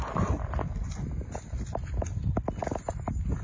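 Footsteps on dry ground, with irregular sharp crackles and snaps of dry vegetation underfoot, over a low rumble on the phone's microphone.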